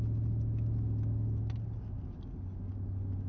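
Steady low engine drone heard inside a car's cabin. A little past halfway it dips briefly and settles at a slightly lower pitch.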